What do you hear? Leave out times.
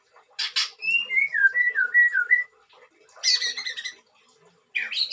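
White-rumped shama (murai batu) singing through its moult.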